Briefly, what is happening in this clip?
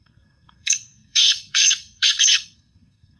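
Caged male black francolin (kala teetar) giving its loud, harsh call.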